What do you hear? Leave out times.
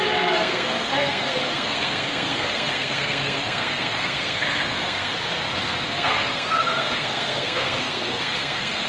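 Heavy rain falling steadily on a wet concrete yard, a constant hiss.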